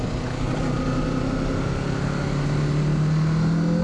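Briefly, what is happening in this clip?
Kawasaki Z650's parallel-twin engine under way. Its note falls.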